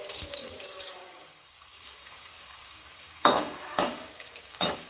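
Pieces of edible gum (gond) sizzling and crackling in hot ghee in a kadai, with a steady sizzle throughout. Near the end a perforated metal skimmer knocks against the pan three times as the gum is stirred.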